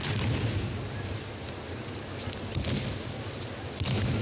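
Aikido breakfalls on tatami mats: three thuds of bodies landing after irimi-nage throws, one just after the start, one past the middle and one near the end, each ringing briefly in a large hall over a steady hum.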